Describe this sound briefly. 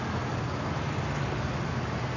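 Steady low engine rumble under a constant haze of outdoor vehicle noise.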